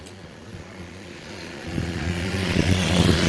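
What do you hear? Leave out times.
A motor vehicle passing by.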